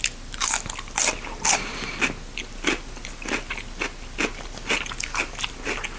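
Close-miked eating: three loud crunchy bites about half a second in, half a second apart, then steady chewing with small wet clicks.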